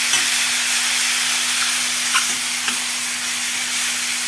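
Boiled beef-skin pieces (krecek) frying in a stainless steel pan with spice paste and sliced chillies, a steady sizzle. A metal spatula stirs them, clicking against the pan a few times.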